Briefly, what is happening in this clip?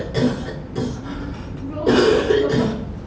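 A man sobbing and crying out in grief in harsh, broken bursts.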